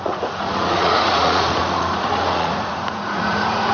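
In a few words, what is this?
power drill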